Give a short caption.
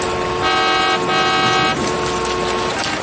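Car horns honking in repeated long blasts, often two at once at different pitches.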